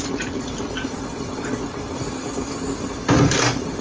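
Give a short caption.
Milk poured cup by cup into a pan of sautéed grated carrots, with about half a dozen short knocks and splashes of the measuring cup against the pan, over a steady low hum.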